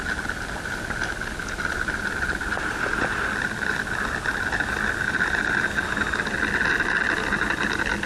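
Battery-powered RC Cessna 182 (500 class) electric motor and propeller whining steadily as the model taxis on the runway. The whine gets louder toward the end as the plane comes close.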